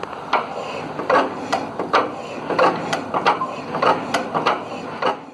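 Light mechanical clicks, roughly two a second and a little uneven, from the freshly freed injection pump of a single-cylinder air-cooled Petter diesel as it is worked and pumps fuel out of its outlet. The clicking stops short near the end.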